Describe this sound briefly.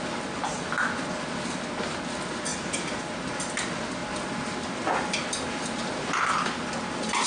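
Vizsla puppies eating from a stainless steel bowl: scattered clinks and clanks of metal.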